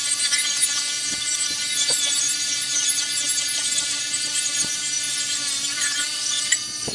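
Bench grinder running with a stainless-steel exhaust tube pressed against its wheel: a steady motor whine under a loud, hissing grind. The grinding eases and a knock is heard shortly before the end.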